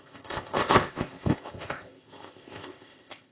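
Cardboard trading-card box being handled and its flip-top lid opened: a string of short taps and scrapes of cardboard, loudest about half a second in.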